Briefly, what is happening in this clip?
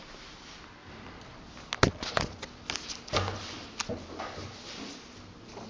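Camera handling noise: irregular knocks and rubbing as the camera is moved about and its lens covered.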